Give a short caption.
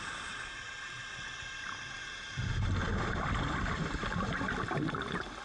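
Scuba diving heard underwater.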